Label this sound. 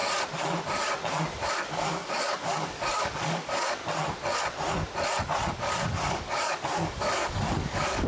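hand saw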